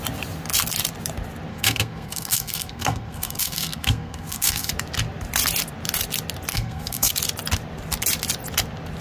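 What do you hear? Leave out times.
Foil trading-card pack wrappers crinkling and rustling as a stack of packs is handled and slit open with a knife: a steady run of short crackles, tears and scrapes.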